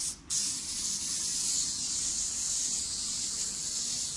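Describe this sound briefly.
The small wind-up clockwork motor of a cardboard 3D-puzzle giraffe toy whirring as it drives the legs, a high hissing buzz.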